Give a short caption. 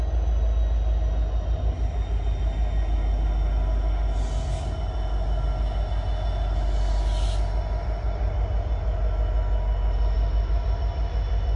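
Diesel freight locomotives rumbling heavily.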